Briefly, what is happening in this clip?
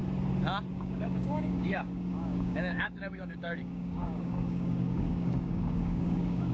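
The 2007 Ford Mustang's 4.0-litre V6, fitted with shorty headers and a cold air intake, is accelerating hard from a roll, heard from inside the cabin.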